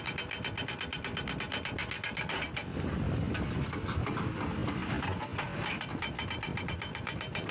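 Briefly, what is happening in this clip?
Heavy construction machinery running, with a fast, even pulsing beat.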